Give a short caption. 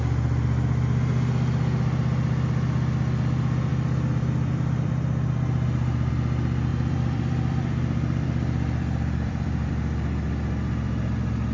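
OBS Ford service truck's engine revving up and down several times.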